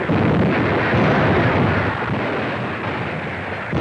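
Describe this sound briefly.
Battle noise of explosions and gunfire on a 1940s newsreel soundtrack: a continuous rumbling din.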